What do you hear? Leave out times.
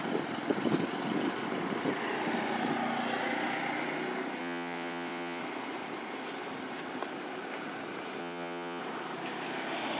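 Motor traffic passing: a rumble that swells and fades several times, with faint engine tones rising and falling as vehicles go by.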